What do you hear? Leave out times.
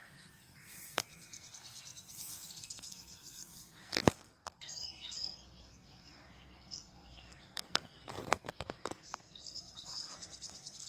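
Crows cawing over and over, with small birds chirping high and fast in between. A few sharp clicks break in.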